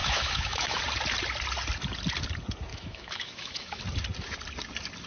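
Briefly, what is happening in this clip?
Live fish thrashing and splashing in a seine net in shallow pond water, with water trickling and scattered sharp slaps of fish and net being handled.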